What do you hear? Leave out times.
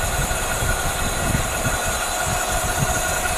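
Lathe turning a bronze ring with a high-speed steel tool: steady machine running with a high, hissing cutting noise as the tool takes a roughing pass on the outside diameter, slinging bronze chips.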